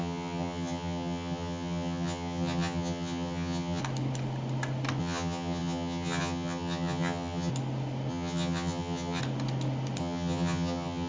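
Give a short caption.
Scattered, irregular clicks of a computer keyboard and mouse in use, over a steady low hum.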